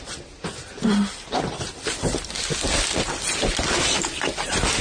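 Black plastic bag rustling and crinkling quietly and irregularly as hands handle it, with a brief voice sound about a second in.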